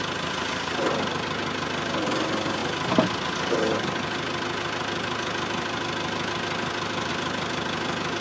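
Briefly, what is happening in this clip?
Caterpillar backhoe loader's diesel engine running steadily while the backhoe arm works a stump, with a few short sharp knocks and cracks scattered through.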